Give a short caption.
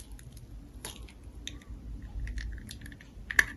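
A hen's eggshell being picked at and cracked by fingers: faint scattered clicks and crackles.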